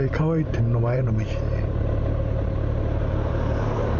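Motorcycle engine idling with a steady low rumble while the bike waits at a traffic light.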